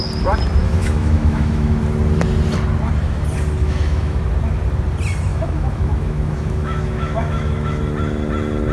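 Outdoor background of a steady low rumble from street traffic, with a few short bird chirps near the start.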